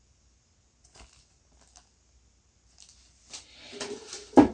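Vinyl 45 singles in plastic sleeves being handled: a few soft rustles and clicks, then steadier rustling of sleeves and a sharp knock near the end.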